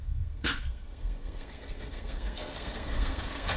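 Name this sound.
hoe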